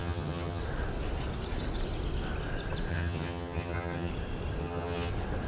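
Songbirds calling outdoors: a run of short high chirps in the first half and a rapid, dry high trill starting about four and a half seconds in, over a steady low rumble of wind and water noise.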